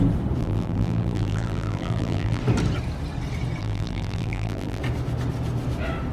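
Hands rubbing shampoo lather into a cat's wet fur, with water splashing and dripping in a plastic bathtub.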